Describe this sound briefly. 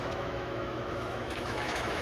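Shower curtain being pulled open, its metal hooks sliding and clicking along the rod in a few brief scrapes and clicks, over a steady background hiss.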